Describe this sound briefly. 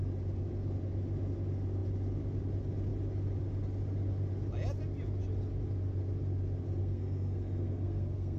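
Cabin drone of an off-road vehicle on the move: a steady low engine and road rumble.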